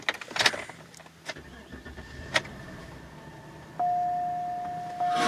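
Keys jangling and clicking at the ignition, then the Cadillac's Northstar V8 starts and idles with only a low, quiet hum inside the cabin. About three and a half seconds in, a dashboard warning chime begins: one steady tone re-struck about once a second.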